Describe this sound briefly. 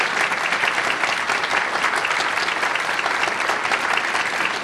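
Audience applauding, a standing ovation.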